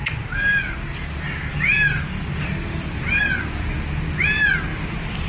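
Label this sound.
kitten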